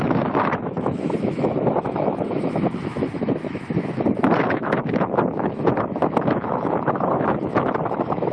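Wind buffeting the phone's microphone in loud, irregular gusts, with the rush of ocean surf underneath.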